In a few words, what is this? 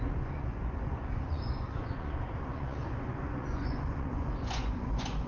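camera shutter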